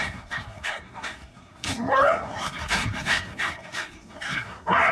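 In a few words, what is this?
pet animal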